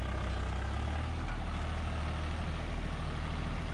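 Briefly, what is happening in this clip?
Swaraj 744 FE tractor's three-cylinder diesel engine running steadily under load as it pulls a seven-tine cultivator through dry soil.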